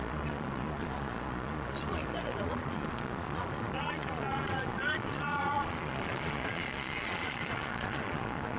Han river, Banpo Hangang Park, People talking, Riding Bicycle
반포한강공원, 사람들, 자전거